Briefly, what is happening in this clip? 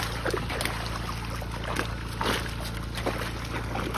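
Water splashing and sloshing during a milkfish harvest, as fish are scooped from the net into plastic crates, with many short, sharp splashes throughout. A steady low hum runs underneath.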